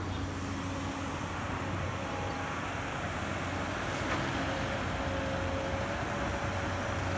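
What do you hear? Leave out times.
Tata Hitachi hydraulic excavator working: a steady diesel engine drone with hydraulic whines that come and go as the boom and bucket move under load. A few sharp knocks stand out.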